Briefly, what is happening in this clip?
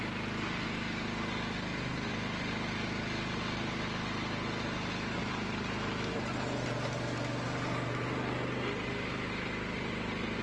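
Motor-driven sugarcane juicer running steadily, its small engine humming while the rollers crush sugarcane stalks fed into it.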